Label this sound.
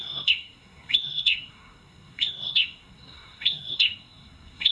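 songbird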